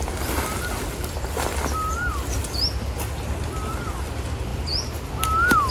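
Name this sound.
bird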